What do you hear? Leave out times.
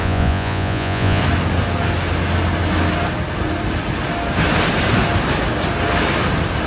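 Typhoon wind and surging waves, a continuous loud roar that swells and eases, with wind buffeting the microphone as a deep rumble.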